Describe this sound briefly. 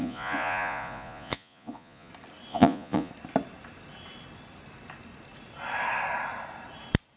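Swiss army knife blades and tools being folded and snapped shut: a series of sharp metallic clicks, some in quick clusters. Three soft rushing swells lie between them.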